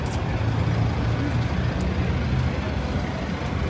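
Street traffic on a multi-lane road: passing car engines and tyre noise making a steady low rumble.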